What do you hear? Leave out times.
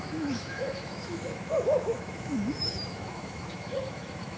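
Dogs whining: short, scattered high whines.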